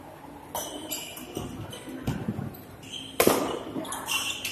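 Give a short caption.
Badminton rackets striking a shuttlecock during a doubles rally: several sharp hits.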